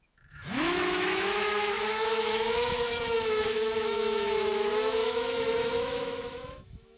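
Emax Nighthawk 250 racing quadcopter's four brushless motors and propellers spinning up from rest about half a second in, then a steady high whine that wavers a little in pitch with the throttle while flying fast, heard from the onboard camera. Near the end the whine drops sharply in level as the throttle is pulled back.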